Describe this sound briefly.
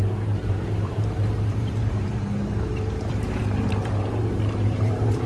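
Pool filter pump motor running with a steady low hum, drawing water through the vacuum hose, with a few faint knocks.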